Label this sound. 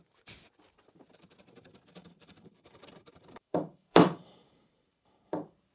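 chisel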